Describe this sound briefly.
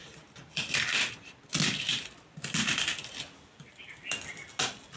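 Kitchen knife slicing through a red onion on a wooden cutting board.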